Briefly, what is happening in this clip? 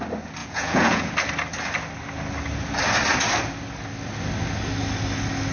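Heavy diesel engine of a truck or crane idling steadily.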